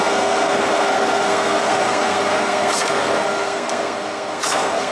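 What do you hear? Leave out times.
Steady hum of the PDP-12 computer's cooling fans.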